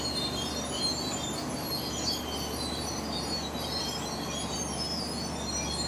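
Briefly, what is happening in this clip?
BEML D155A crawler dozer's Cummins KT1150 six-cylinder diesel running steadily, with many short high squeaks and rattling from its steel tracks as it crawls along.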